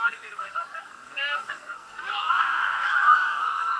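Raft riders' voices chattering and laughing, then a louder, drawn-out shout from the group in the second half.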